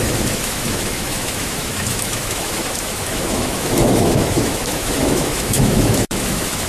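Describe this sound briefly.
Steady rain falling.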